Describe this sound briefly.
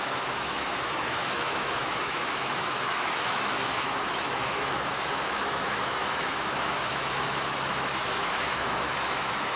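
Lockheed C-130 Hercules' four Allison T56 turboprop engines running at low taxiing power: a steady propeller drone with a constant high turbine whine.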